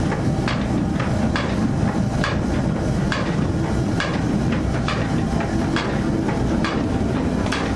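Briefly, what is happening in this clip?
Windmill machinery running while grinding wheat.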